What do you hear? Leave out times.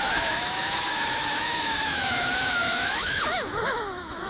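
GEPRC CineLog35 FPV drone, a ducted 3.5-inch cinewhoop, its motors and propellers whining at a steady pitch.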